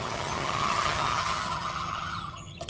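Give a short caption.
An SUV drives in over a dirt yard.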